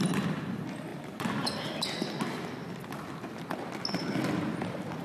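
Basketball bouncing and players' sneakers squeaking and pounding on a hardwood gym floor: irregular sharp thuds and a few brief high squeaks, around one and a half and three and a half seconds in, in a large echoing gym.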